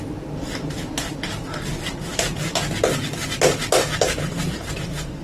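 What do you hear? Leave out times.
Shaving brush working shaving-soap lather over the beard and neck.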